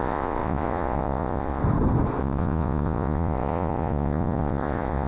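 Wind buffeting the microphone outdoors: an uneven low rumble over a steady hiss.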